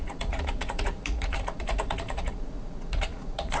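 Typing on a computer keyboard: a fast run of keystrokes for about two and a half seconds, then a short pause and a few more keystrokes.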